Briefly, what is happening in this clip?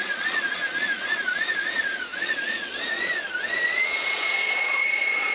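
Handheld leaf blower running: a rush of air under a high motor whine.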